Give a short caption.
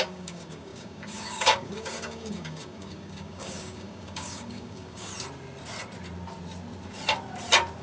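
Cordless drill driving screws into wooden strips on the edge of a pool table's slate bed, its motor whirring in short runs that rise and fall in pitch. Between the runs come scattered sharp clicks and knocks of wood and tools.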